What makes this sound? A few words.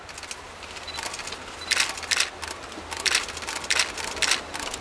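camera shutter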